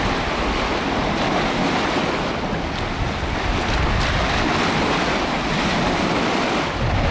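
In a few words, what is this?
sea waves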